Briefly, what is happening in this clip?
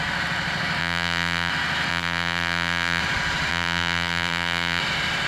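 New Holland 8360 tractor running steadily as it pulls a Joskin slurry tanker spreading slurry, under a steady hiss.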